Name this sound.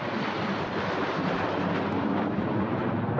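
jet aircraft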